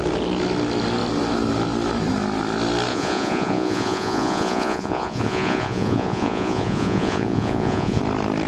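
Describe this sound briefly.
Speedway motorcycle's 500 cc single-cylinder methanol engine running loud and hard, its pitch repeatedly rising and falling as the throttle is worked.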